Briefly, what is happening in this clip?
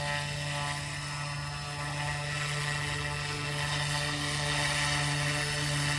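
Goosky S2 micro RC helicopter hovering.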